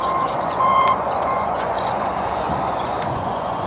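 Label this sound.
swallow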